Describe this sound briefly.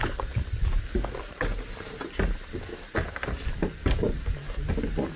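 Footsteps on wooden stairs and platform boards: irregular knocks and thuds over a low rumble.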